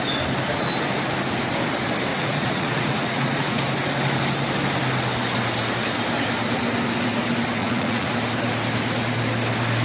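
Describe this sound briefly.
Steady rush of fast-flowing floodwater, with the low hum of a running vehicle engine fading out and back in a few times.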